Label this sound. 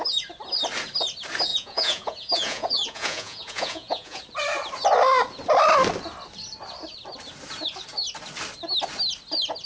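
chicken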